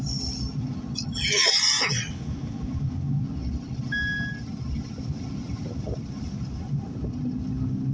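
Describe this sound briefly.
Car driving along at a steady speed, heard from inside the cabin.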